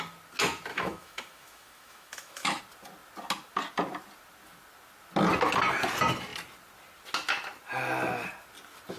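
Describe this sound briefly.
Irregular metal clanks and knocks as a 1995 Chevrolet Lumina's rear strut assembly is worked loose and pulled out.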